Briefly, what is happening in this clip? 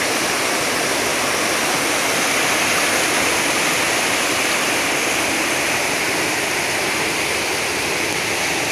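Fast-flowing river rushing over rocky rapids: a steady, unbroken noise of water.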